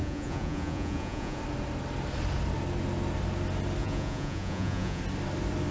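1989 Mitsubishi Pajero driving steadily along firm beach sand: a constant engine drone with an even hiss of tyre and wind noise.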